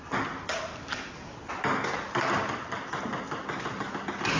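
Table tennis ball clicking off the paddles and the table in a casual rally, a string of sharp ticks at uneven intervals, the loudest near the end.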